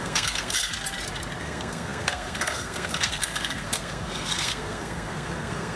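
Scattered small metallic clicks, clinks and rustles of hands working among the wiring, connectors and fittings inside the open top of an electric storage water heater. Several sharp clicks come close together in the first couple of seconds, with a few more near the middle.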